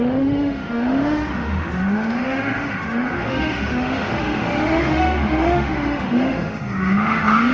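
Drift cars on track, one of them a BMW E36 with an M54B30 straight-six. The engines rev up and down again and again, the pitch rising and falling about once a second as the throttle is worked through the slides, and tyre screech builds near the end.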